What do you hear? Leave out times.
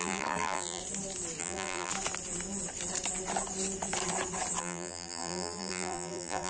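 Crickets chirping steadily in the background, with paper and cardboard rustling and clicking as a power bank's box and instruction leaflet are handled.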